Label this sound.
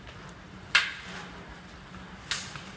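handling noise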